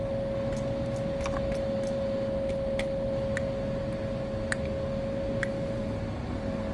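Light, sharp clicks and ticks from handling the revolver and its warm spent .22 cases, coming irregularly about eight times over a steady hum.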